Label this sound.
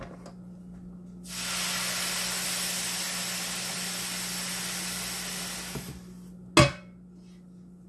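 frying pan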